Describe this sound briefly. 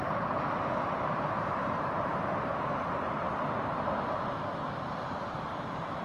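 Boeing E-3B Sentry's four Pratt & Whitney TF33-PW-100A turbofans running at climb power, a steady jet engine noise with a low rumble under it as the heavy, smoky aircraft climbs away.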